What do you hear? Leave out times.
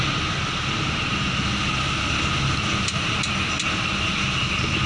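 Steady drone of a car ferry's engines, a low rumble with a hiss over it.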